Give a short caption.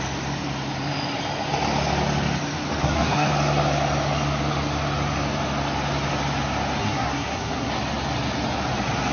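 Heavy dump truck's diesel engine running loud as it rounds a hairpin bend: a deep drone whose pitch rises and falls, with a faint high whine over it for a while.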